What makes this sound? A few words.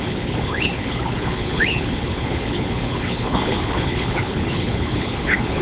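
insects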